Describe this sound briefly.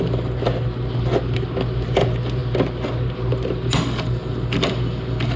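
A handful of irregular sharp clicks and light metallic ticks as a 5/16-inch socket bit on a screwdriver turns the screw of the intake tube's hose clamp, over a steady low hum.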